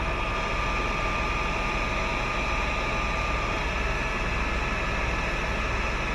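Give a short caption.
Cabin noise of a tour helicopter in steady flight: the turbine engine and rotor make a constant low drone, with several steady high whining tones above it.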